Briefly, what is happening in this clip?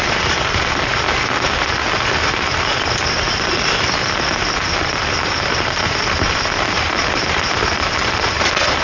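Steady rain falling, with many individual drops ticking close by. A steady high-pitched drone runs beneath it.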